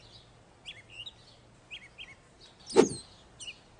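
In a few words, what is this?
car horn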